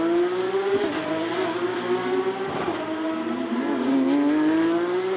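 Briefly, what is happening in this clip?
Porsche Carrera Cup race cars' flat-six engines at full throttle going past on the circuit. The engine note climbs and drops back at each upshift, several times over, as the cars accelerate one after another.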